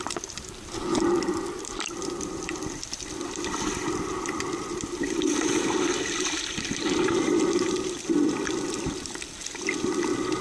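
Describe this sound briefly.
Muffled underwater sound of a swimmer moving in the sea, picked up by a submerged camcorder.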